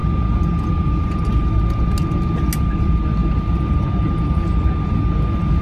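Cabin noise inside a Boeing 777-300 taxiing after landing: a steady low rumble with a thin steady whine over it, and one sharp click about two and a half seconds in.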